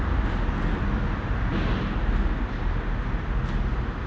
old casino, Glavni Trg, Maribor - room ambience, traffic waves, squeaking windows
listening to waves of traffic around Glavni Trg, various squeaking windows, inside a former casino, 1st floor. The building is used as a Cafe and project space.
(SD702, Audio Technica BP4025)
31 March 2017, 11:50